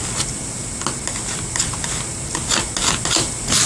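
Nail-stamping tools on a metal stamping plate: faint scraping and light taps as polish is swiped across the plate and the stamper is picked up and pressed. A couple of soft clicks come about a second in, then a quick cluster of short swishes and ticks near the end.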